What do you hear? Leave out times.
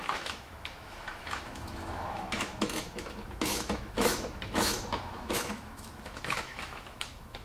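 Irregular light clicks and taps of small metal fittings and a hand tool being worked on the mounting hardware of a plastic motorcycle fuel tank.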